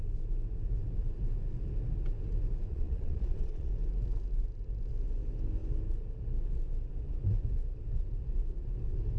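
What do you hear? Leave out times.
A car's engine and road noise heard from inside the cabin while driving: a steady low rumble, with the engine note rising and falling faintly at times.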